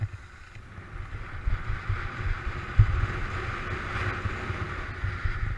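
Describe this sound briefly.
Skis running downhill on firm, packed snow: a hissing scrape of the edges that swells and fades through the run, under gusty wind rumble buffeting the camera's microphone.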